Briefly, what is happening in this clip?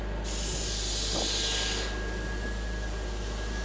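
Diesel engine of a towable site air compressor starting up and settling into a steady run.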